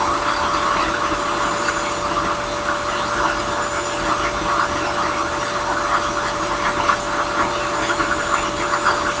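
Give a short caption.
Drill press spinning a small sanding drum against a briar pipe bowl: a steady motor hum with one held tone, under a scratchy sanding noise that swells and eases as the pipe is pressed in and turned.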